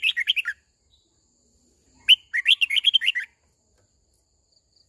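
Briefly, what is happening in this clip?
Red-whiskered bulbul singing.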